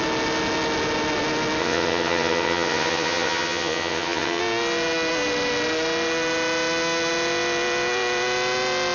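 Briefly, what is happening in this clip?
Vortex racing quadcopter's motors and propellers whining in flight, heard close up from on board. The whine is a steady chord of several tones, and its pitch dips briefly and recovers a few times as the throttle changes.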